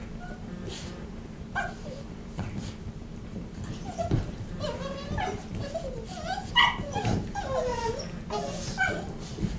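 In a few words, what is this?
dog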